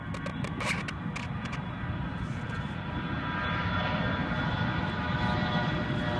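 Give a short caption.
Bombardier CRJ200 regional jet's two rear-mounted GE CF34 turbofans at takeoff power, a rumbling roar with a high whine that grows steadily louder as the jet speeds down the runway toward the listener.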